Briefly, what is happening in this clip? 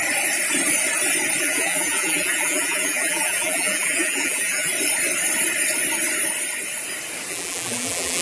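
Steady rushing of river water.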